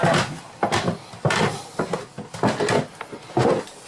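Footsteps and handling knocks on the wooden steps and floor of a barge cabin: a series of irregular short thuds, about one or two a second.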